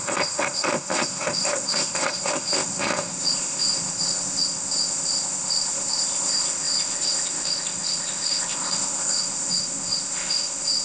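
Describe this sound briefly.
Crickets and other insects chirping steadily: a continuous high drone with a regular pulsing chirp.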